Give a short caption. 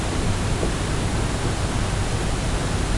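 Steady hiss of background noise on the recording.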